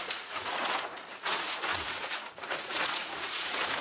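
A large plastic sheet rustling and crinkling in irregular bursts as it is unfolded and spread over a table.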